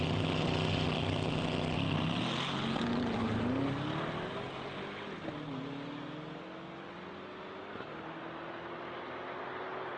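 Two twin-turbo V8 cars, a BRABUS 800 Mercedes-AMG E63 S and a BMW M8 Competition, launching side by side in a drag race. The engines are held at steady revs on the line for about four seconds, then the pitch climbs as they accelerate. It dips at a gear change about five seconds in and rises again as the cars pull away and grow fainter.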